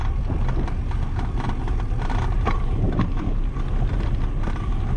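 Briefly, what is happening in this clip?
Steady wind rush and low rumble on the microphone of a camera riding along on a bicycle, with small rattles and knocks as the tyres roll over a brick-paved path.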